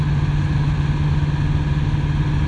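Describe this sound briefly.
Piper PA-18 Super Cub's piston engine and propeller droning steadily in flight, heard from inside the cockpit.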